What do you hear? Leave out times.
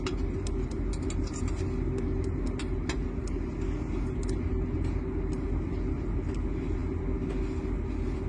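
A steady low mechanical drone, engine-like, runs unbroken throughout.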